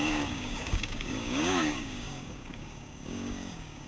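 Yamaha WR250R dual-sport motorcycle's single-cylinder four-stroke engine under way on a rough trail, its revs rising and falling with the throttle, with one sharp revving climb and drop near the middle. A sharp knock about a second in.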